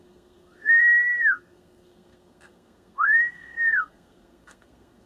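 Two short whistles, about two seconds apart: each is a high, steady tone that slides up at the start and down at the end.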